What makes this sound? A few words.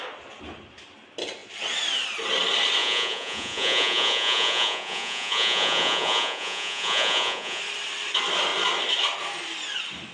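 electric drill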